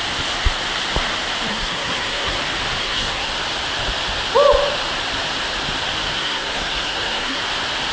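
Waterfall pouring into a rock pool: a steady, even rushing of falling water. About four and a half seconds in there is one short call that rises and falls.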